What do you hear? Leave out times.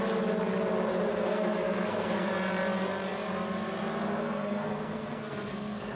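Super Stock four-cylinder race cars running laps on a dirt oval, engines rising and falling in pitch.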